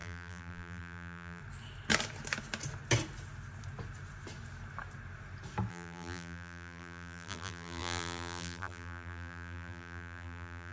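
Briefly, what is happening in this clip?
Light kitchen handling noises: scattered clicks and knocks of a spoon and dishes.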